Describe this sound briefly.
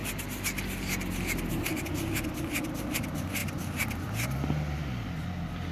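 Thumb rubbing the crusted face of a freshly dug green-patinated coin, a rapid dry scratching of skin and grit on metal as the dirt is worked off to reveal the design.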